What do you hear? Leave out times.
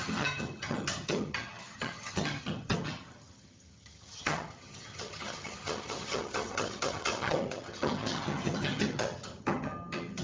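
Free-improvised percussion on metal junk and cymbals.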